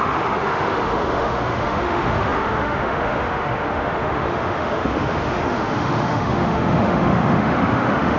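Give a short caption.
Boeing 737-800 airliner's CFM56-7B jet engines on landing approach.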